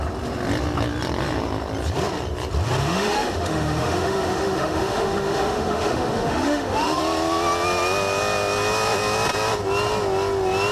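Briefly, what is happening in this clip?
Sand rail engine running hard as the buggy drives over the dunes, revving up and down.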